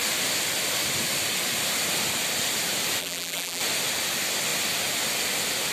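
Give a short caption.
Fast, silty mountain river rushing through whitewater rapids over boulders: a steady, loud rush.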